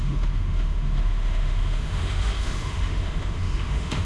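Car driving along a town street, heard from inside the cabin: a steady low rumble of engine and road noise, with one sharp click about four seconds in.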